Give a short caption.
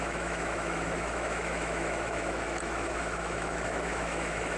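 Outboard motor of an inflatable boat running steadily at slow trolling speed, an even hum, with water rushing past the hull.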